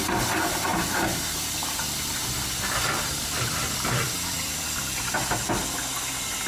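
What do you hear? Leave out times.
Tap water running into a bowl in a stainless steel sink, a steady splashing hiss, with scattered short knocks and splashes as a hand puts brass clock parts into the water.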